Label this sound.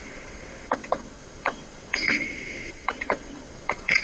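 clicks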